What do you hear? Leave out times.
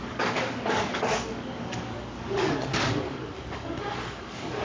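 Paper and packaging being handled and unfolded by hand: irregular rustling with scattered light clicks and taps.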